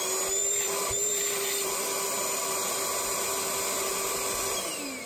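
Ryobi 18V ONE+ cordless wet/dry shop vacuum switched on: its motor spins up with a rising whine into a loud, steady run with a rushing of air, then is switched off about four and a half seconds in and winds down with a falling whine.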